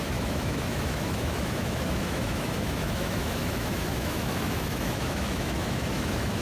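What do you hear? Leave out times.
Loud, steady rush of the Niagara River pouring over the American Falls and through the rapids at its brink, an even unbroken noise.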